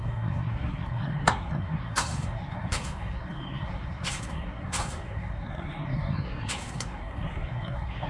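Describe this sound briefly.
Peacock pecking birdseed off concrete: sharp, irregular taps of its beak, a dozen or so spread unevenly, over a steady low rumble.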